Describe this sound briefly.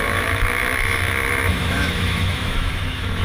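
Dirt bike engine running under load on a rough track, its pitch rising and falling again and again as the rider opens and closes the throttle.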